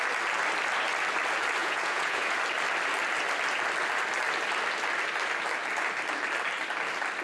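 Audience applauding, loud and steady, starting to die down near the end.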